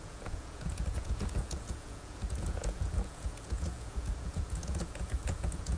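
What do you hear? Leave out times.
Computer keyboard typing.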